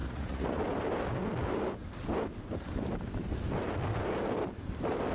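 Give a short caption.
Loud wind rumble buffeting a helmet-mounted camera's microphone during a fast downhill mountain bike descent, mixed with the tyres and bike rattling over a rough, rocky dirt trail. The noise is continuous and dips briefly a few times.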